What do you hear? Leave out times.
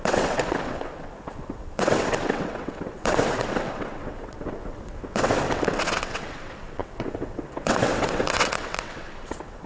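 Aerial fireworks bursting overhead.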